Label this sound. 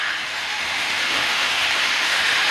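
model train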